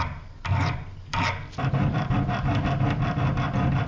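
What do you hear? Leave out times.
Needle files rasping by hand on the small brass and bronze parts of an antique lighter.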